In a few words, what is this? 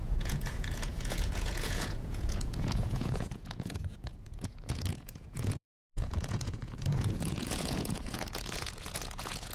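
plastic bag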